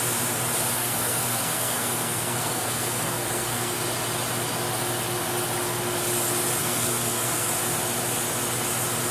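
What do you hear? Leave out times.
Steady machinery hum.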